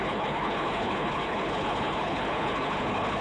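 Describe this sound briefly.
Massey Ferguson 178 tractor's four-cylinder diesel engine running steadily and loudly under load while harvesting corn, heard up close from the driver's seat beside the exhaust stack.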